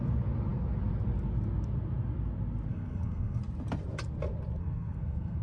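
Steady low road and engine rumble of a Mercedes car heard from inside its cabin while driving, easing a little as the car slows. A few light clicks come about three and a half seconds in and again near the end.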